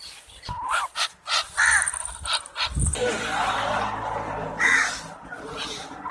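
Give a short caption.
Several short, harsh, raspy bird calls.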